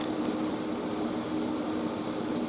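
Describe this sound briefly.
Steady hum and hiss of a Parweld XDI 201 TIG welding set at work, with the arc melting a nickel filler rod into cast iron. A few faint ticks.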